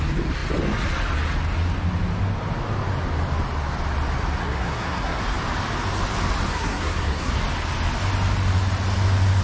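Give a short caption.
Steady rush of wind buffeting the microphone and tyre noise on wet, slushy pavement from a moving bicycle, with road traffic, low rumbles swelling and fading.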